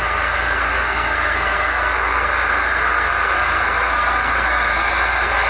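Handheld electric heat gun running, blowing hot air across wet epoxy: a steady rushing hiss with a faint high whine.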